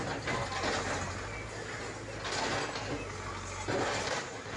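Diesel engine of a Cat 424B backhoe loader running steadily while its backhoe bucket pulls down a brick wall. Bricks and masonry crash and clatter down in bursts, about half a second in, around two and a half seconds and again at four seconds.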